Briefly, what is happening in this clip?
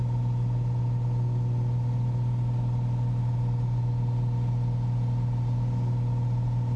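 Piper Saratoga's six-cylinder piston engine and propeller running steadily in flight, heard inside the cabin: an even low hum with a few fainter, higher steady tones above it, unchanging throughout.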